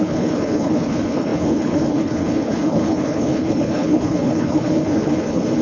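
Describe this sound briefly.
Turboprop engine running steadily just after start, its gas generator settled at about 63% in ground idle with the propeller still feathered, heard from inside the cockpit.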